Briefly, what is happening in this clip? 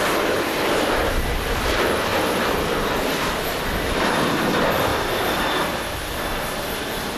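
Boeing 737-800's CFM56-7B turbofan engines at takeoff thrust, a loud rushing jet roar during the takeoff roll and liftoff.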